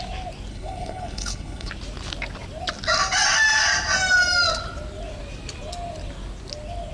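A rooster crowing once, about three seconds in: a loud call that ends in a falling tail. A chicken keeps up a steady run of short clucks, about two a second.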